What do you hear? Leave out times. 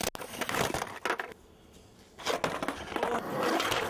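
Skateboard clattering on concrete: wheels rolling, with the deck and trucks giving a run of sharp clacks and knocks.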